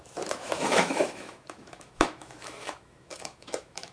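Clear packing tape on a cardboard box being slit and picked at with an X-Acto knife: crinkling and scraping for about the first second and a half, then a single sharp tap about two seconds in and a few lighter ticks near the end.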